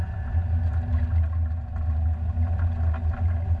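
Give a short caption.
New Holland mini excavator's diesel engine running steadily, close to the microphone, as the timber grab works through cut brush, with scattered cracks and snaps of branches.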